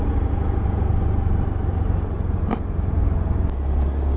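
Riding a Honda Activa scooter in city traffic: a steady low rumble of wind on the microphone and road noise, with a faint steady tone in the first two seconds and a single click a little past halfway.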